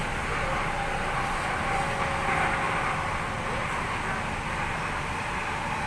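Running noise of an MTR Tung Chung line K-stock train, heard from inside the carriage: a steady rumble of wheels on rail with a faint whine over it.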